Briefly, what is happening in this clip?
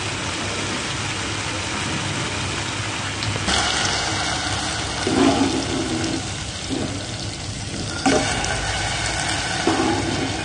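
Jalebi sizzling as they fry in hot oil in a kadhai, with a metal utensil scraping and stirring in the pan.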